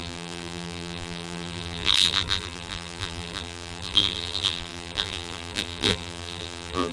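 A gas lighter clicked on with a sharp snap and crackle about one and a half seconds in, a few small ticks while its flame is held to the hole in the bottle cap, then the lighter set down with a knock on a metal tray about five and a half seconds in. No pulse-jet buzz is heard from the bottle.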